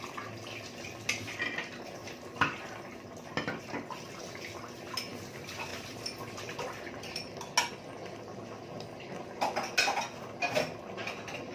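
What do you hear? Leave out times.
Pork bone stew cooking in an open stainless steel pot on a gas burner, its sauce being thickened. Irregular pops and metallic clinks sound over a steady low hiss.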